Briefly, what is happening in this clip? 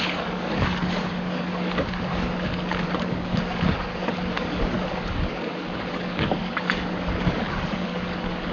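Wind and water noise on a fishing kayak on a lake, with a steady low hum and scattered light knocks.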